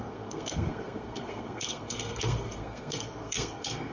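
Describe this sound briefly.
Metal parts clicking and clinking as a threaded rod and steel tube linkage is handled and fitted onto a small 12-volt gear motor: about half a dozen sharp, separate clicks.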